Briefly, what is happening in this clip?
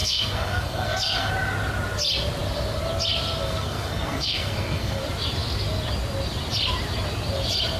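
Birds calling at dawn in the countryside.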